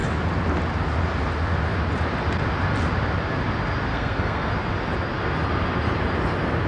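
Steady low vehicle hum over background noise, with one sharp click near the end.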